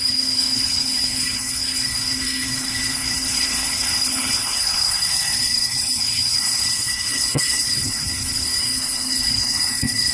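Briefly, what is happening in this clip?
Align T-Rex 600 radio-controlled helicopter flying low, its motor and main rotor giving a steady high-pitched whine.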